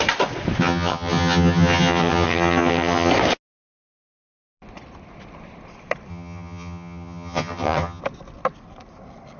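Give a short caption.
Skateboard flatground tricks on pavement: rolling wheels on the ground and the sharp clacks of the board popping and landing, heard across several clips. Two stretches carry loud rough rolling noise, and a quieter stretch between them has a dozen sharp clacks, with short silences at the cuts.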